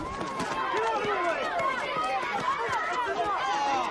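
A crowd of kids yelling and shouting over one another all at once, the noise of a schoolyard fight crowd jeering as a boy is beaten.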